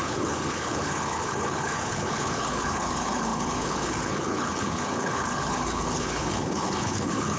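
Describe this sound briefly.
Oreck Orbiter orbital floor machine running steadily, its pad scrubbing ice-melt salt out of carpeted stair treads.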